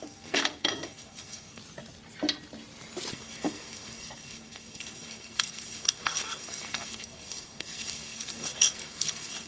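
Scattered small metallic clicks and knocks of a long steel tool and parts being handled at a motorcycle's front wheel axle, with a faint steady hum underneath.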